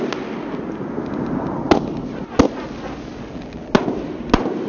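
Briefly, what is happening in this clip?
Giant Panda 6-inch XXL canister shells firing from mortar tubes: a string of sharp bangs as the shells launch and burst, about twenty in all, unevenly spaced.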